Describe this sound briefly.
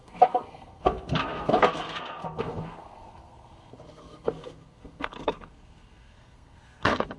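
Steel snow plow mount and mower implement hitch clanking and knocking together as they are worked into place, with metal scraping and short ringing after the harder knocks.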